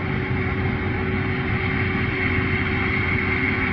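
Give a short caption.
Aircraft engines running at idle: a steady drone with a constant hum through it.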